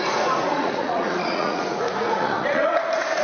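Badminton rally in a large gym hall: rackets striking the shuttlecock with sharp smacks, and shoes squeaking on the hard floor. Voices carry in the hall, one calling out near the end.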